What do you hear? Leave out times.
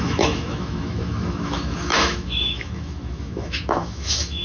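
A cardboard parcel being cut open with a box cutter and handled on a glass counter: scattered sharp clicks and taps.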